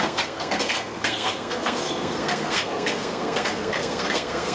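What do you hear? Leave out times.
Metal kitchen pots and utensils clattering, a dense, irregular run of short knocks and clicks over a steady background noise.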